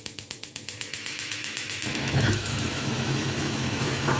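Gas hob burner's electric igniter clicking rapidly for about two seconds until the gas catches with a soft whoosh, then the burner flame hissing steadily.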